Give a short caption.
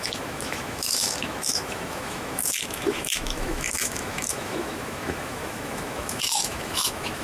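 Close-up eating sounds: crisp bites and crunching as people chew food taken by hand, a dozen or so short crunches in loose clusters.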